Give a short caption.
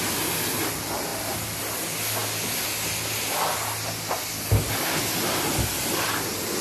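High-pressure wand of a self-service car wash spraying water onto a car's body: a steady hiss of spray over a faint, steady low hum. A few short knocks cut through it.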